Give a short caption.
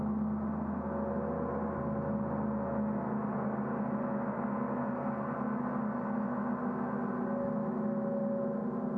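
Large gong on a stand kept sounding as a gong bath: a steady, dense wash of many overlapping tones with no sharp strikes.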